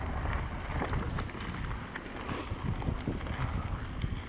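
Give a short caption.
Wind rushing over an action camera's microphone as a Radon Swoop 8.0 full-suspension mountain bike runs downhill on a dirt trail, with the clatter and knocks of the bike over rough ground.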